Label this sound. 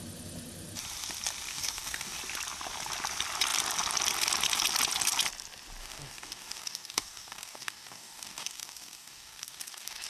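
frying food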